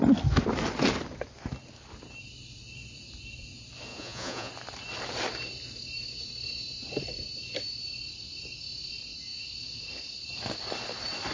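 Footsteps in dry leaf litter, loudest in the first second or so, then a few fainter scattered steps, over a steady high-pitched insect chorus.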